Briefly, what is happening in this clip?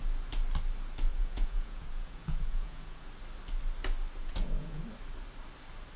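Computer keyboard keys and mouse buttons clicking at an irregular pace, in scattered single taps and short runs.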